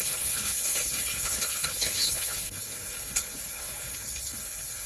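Chopped onion, mustard seeds and curry leaves sizzling in hot oil in an aluminium pressure cooker, stirred with a metal slotted spoon that clicks and scrapes against the pan. The sizzle drops a little in level about halfway through.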